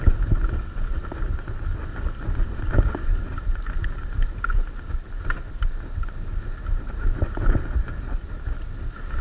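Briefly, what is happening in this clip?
Mountain bike rolling fast over a dirt trail: a steady low rumble of wind and tyre noise on the microphone, broken by scattered knocks and rattles as the bike hits bumps.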